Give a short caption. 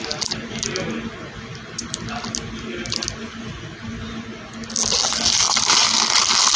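Small metal jewellery charms clinking and rattling against each other as a plastic packet of them is handled, with the plastic crinkling.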